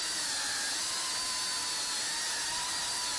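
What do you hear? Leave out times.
FPV quadcopter's brushless motors and propellers whining at high speed, heard from the drone itself. The pitch keeps rising and falling as the throttle changes.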